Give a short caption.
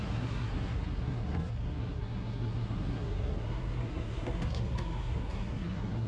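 Rooftop packaged air-conditioning unit running in cooling: a steady low hum with the rush of its fans moving air.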